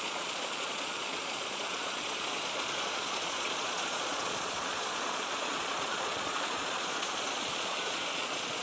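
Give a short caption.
A small stream tumbling over rocks in a little cascade.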